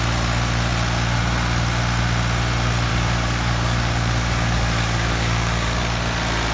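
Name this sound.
engine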